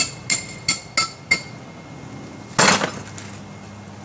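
Hammer striking a steel rebar stake into the ground, five ringing metal-on-metal blows about three a second, followed about three seconds in by a single louder clatter.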